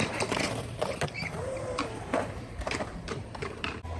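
Skateboards rolling across a smooth concrete skatepark surface, with a quick run of sharp clicks and clacks from the wheels and boards. A steady low hum comes in near the end.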